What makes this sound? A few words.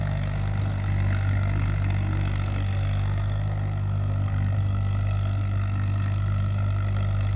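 tractor engine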